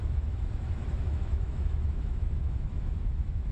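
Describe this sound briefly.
Hitachi diesel-electric locomotive 4515 idling at a standstill with a steady deep rumble.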